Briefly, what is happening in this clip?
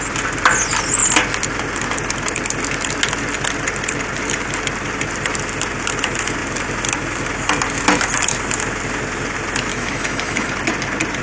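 Engine running steadily, driving a screw-cone log splitter through its shaft, with several sharp cracks and snaps as a log is forced onto the spinning threaded cone and splits apart.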